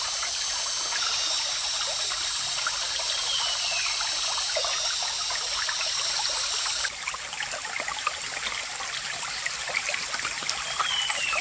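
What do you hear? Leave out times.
Stream water trickling and splashing steadily over stones, a busy crackling patter.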